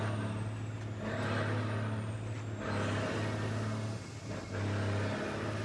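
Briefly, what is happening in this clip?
Cummins ISX diesel in an International ProStar truck pulling away and working up through a run of quick upshifts on its 18-speed transmission, the engine note breaking off and dropping at each shift, with a high whistle that rises and falls with each gear.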